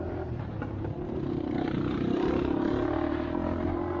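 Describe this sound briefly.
Honda 400EX quad's single-cylinder four-stroke engine running under way, its pitch rising and falling as the throttle is worked.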